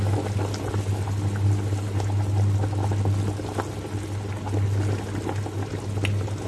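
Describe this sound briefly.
Meat broth boiling in a pot, with a few soft plops as rye-and-barley flour dumplings (myky) are dropped into it one at a time. A steady low hum runs underneath.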